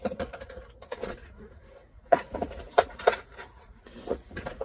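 Scattered light clicks and taps of makeup items being rummaged through and handled, with a few sharper clicks about halfway through.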